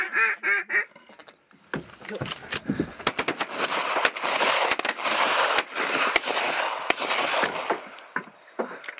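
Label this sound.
duck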